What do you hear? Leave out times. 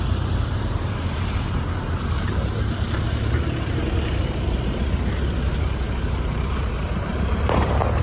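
Low, steady rumble of a motor vehicle that covers the birdsong.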